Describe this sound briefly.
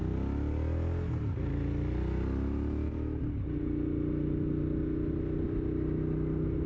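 A road vehicle's engine running under load up a grade.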